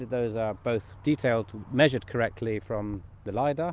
Eddleston, Scottish Borders, UK - Eddleston Remeandering, Ecohydrologist - A Bowden Smith
Field interview with ecohydrologist Andrew Bowden Smith on the Eddleston Water near Peebles. Andrew works for a team who are restoring meanders to a stretch of river which was artificially straightened in the 19th century. This is an experimental project aimed partly at flood mitigation and also to meet the EU's Water Framework Directive. He talks about the challenges of designing a riverbed to emulate the waterflow of a natural river. Google map shows the straight water course, which now has several meanders and looks very different!